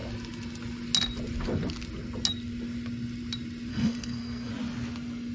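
Electric trolling motor running steadily, a constant even hum as it pushes the small river boat, with a couple of sharp metallic clinks about a second and a half and two and a half seconds in.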